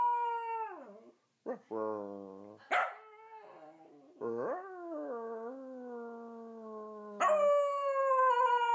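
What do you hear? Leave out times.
Long-haired dachshund howling.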